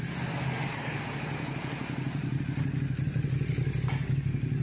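A motor vehicle engine running steadily close by, a low even hum with street noise.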